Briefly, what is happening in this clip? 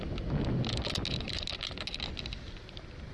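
Ride noise picked up by a bicycle-mounted camera.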